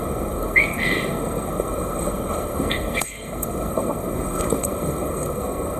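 Pliers snipping through a wire coat hanger: one sharp snap about halfway through. A hen gives a couple of short clucks before it.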